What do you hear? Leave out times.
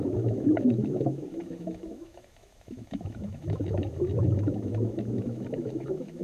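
Underwater sound picked up by a GoPro in its waterproof housing on a fishing line in the sea.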